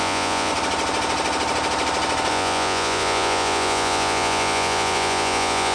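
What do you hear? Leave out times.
Air-powered jack running with a steady fast pulsing as it raises the truck's front end.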